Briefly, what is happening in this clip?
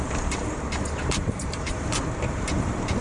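Motorcycle underway: a steady low rumble from the engine and the ride, with many short sharp clicks scattered through it.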